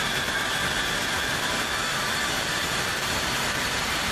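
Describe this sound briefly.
Dark ambient soundtrack drone: a steady, rumbling noise bed with faint held tones.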